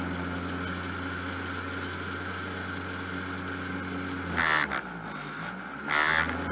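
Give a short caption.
Rally car engine starting with a loud rev flare.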